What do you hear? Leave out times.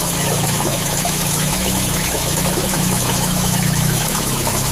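Shallow rocky stream trickling steadily over and between stones, a faint continuous wash of running water.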